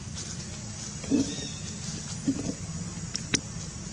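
Two short, low calls from a macaque, just over a second apart, over a steady low rumble, with one sharp click near the end.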